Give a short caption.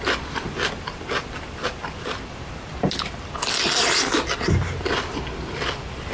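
A person eating crunchy pickled cucumber and sour green mango dipped in chili sauce, close to the microphone: about four loud crunching bites, with chewing between them.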